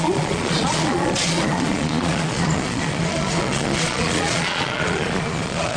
The Home Depot Emeryville 3.
The Home Depot Emeryville